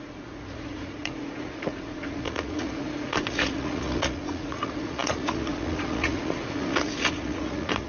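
Close-up mouth sounds of someone chewing a mouthful of green flying-fish roe, the tiny eggs popping between the teeth in sharp, irregular clicks. A steady low hum runs underneath.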